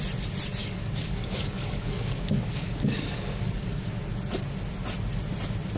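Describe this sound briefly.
Pencil sketching on paper: faint, scratchy strokes one after another.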